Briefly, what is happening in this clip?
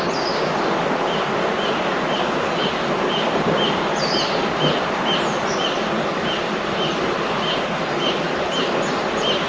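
Small birds chirping and calling over a steady outdoor hiss.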